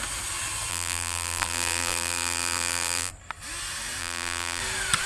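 A small motor whining at a steady pitch, with short rises and falls in pitch. It cuts out briefly about three seconds in and then starts again, and a few sharp clicks come through.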